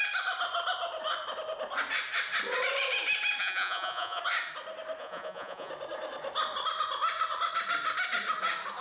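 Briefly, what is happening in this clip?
Laughing kookaburra giving its laughing call.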